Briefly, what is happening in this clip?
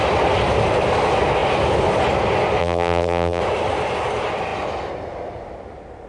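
Class 56 diesel locomotive passing close.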